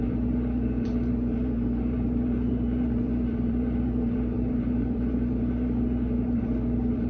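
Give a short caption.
Steady low machine hum with one strong, even tone, like a motor or appliance running.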